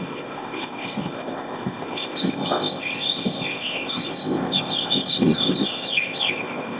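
A small songbird singing a fast twittering run of short, high, downslurred notes, starting about one and a half seconds in and stopping a little before the end.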